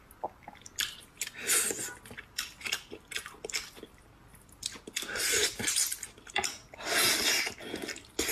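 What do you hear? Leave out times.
Close-miked wet chewing and lip-smacking on gelatinous braised pig trotter, full of quick moist clicks.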